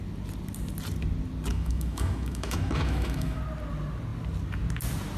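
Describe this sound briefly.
Hands squeezing, poking and stretching clear slime: irregular sticky clicks, pops and crackling.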